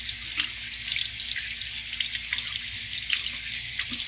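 Kitchen faucet running in a steady stream over raw squirrel meat held in the hands, with small, irregular splashes into the sink as the meat is rinsed and rubbed clean.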